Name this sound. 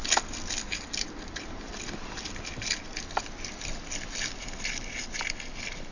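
cat chewing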